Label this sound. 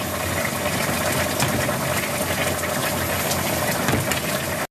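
boiling stew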